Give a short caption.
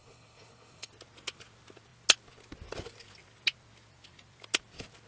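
Small screwdriver prying at the plastic casing of a Siemens VDO BSM fusebox module, the plastic latches and housing giving about ten sharp clicks and snaps.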